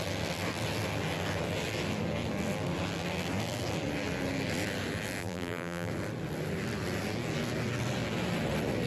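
A field of racing dirt bikes, many engines revving and overlapping as the riders accelerate around the track. The sound is loud throughout and swells a little near the end.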